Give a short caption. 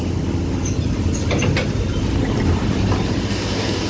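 London Underground Piccadilly line train.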